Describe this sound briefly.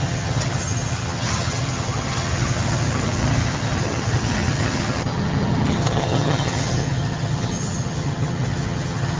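Diesel engine of a long-reach demolition excavator running with a steady low hum, with scattered cracks and clatters of concrete breaking under its hydraulic crusher jaws.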